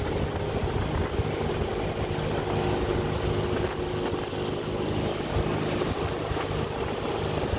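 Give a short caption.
Motorboat engine running steadily at speed while towing, mixed with the rush of the boat's wake and wind buffeting the microphone.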